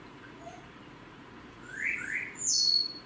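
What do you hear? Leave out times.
Goffin's cockatoo calling.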